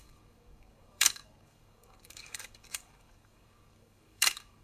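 Canon FTb SLR firing its cloth focal-plane shutter at 1/125 s: a sharp click about a second in and another near the end, with lighter mechanical clicks between.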